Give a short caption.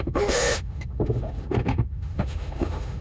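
Wooden model parts being handled on a workbench: scattered light wooden knocks and clicks.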